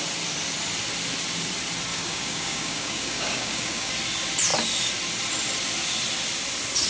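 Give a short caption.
Toilet paper packaging machine running: a steady mechanical hiss and rattle.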